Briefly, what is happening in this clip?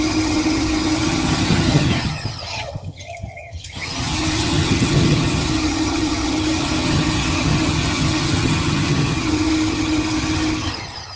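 Pressure washer running with a steady hum while its jet sprays a brick wall.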